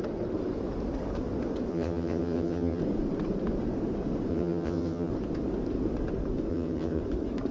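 Ride-on miniature steam train rolling slowly along its track: a steady rolling noise with scattered light clicks from the wheels and cars.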